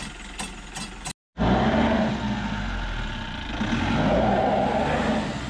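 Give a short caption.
Jeep engine running while the vehicle drives over a rough mountain track.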